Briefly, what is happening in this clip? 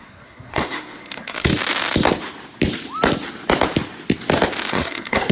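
Aerial fireworks bursting overhead.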